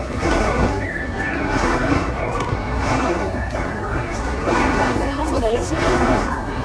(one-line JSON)
{"title": "Neudorf Ouest, Strasbourg, France - Prototype no3", "date": "2012-09-22 17:23:00", "description": "Installation Sonore - Tour Seegmuller - Ile Malraux - Strasbourg - Enregistré le 22 Septembre 2012 à 17h23 - Dans le cadre de l'Exposition collective \"La Zone\"", "latitude": "48.57", "longitude": "7.76", "altitude": "139", "timezone": "Europe/Paris"}